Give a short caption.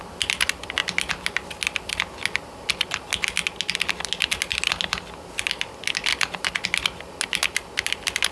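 Typing on a KBDfans Odin mechanical keyboard fitted with a polycarbonate plate.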